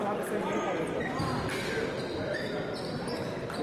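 Basketball gym ambience: many voices talking at once in a large, echoing hall, with short high sneaker squeaks on the hardwood floor and a basketball bouncing.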